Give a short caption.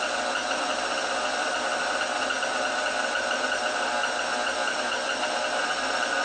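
KitchenAid stand mixer running steadily, its motor and gears making a constant whine as they turn the pasta roller attachment while a sheet of dough is fed through the rollers.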